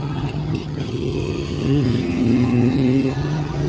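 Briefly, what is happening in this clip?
Motocross dirt bike engines revving, their pitch repeatedly rising and falling with each burst of throttle as the bikes race around the track.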